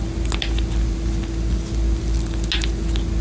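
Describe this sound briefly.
A few light clicks and taps of small plastic paint bottles and their caps being handled.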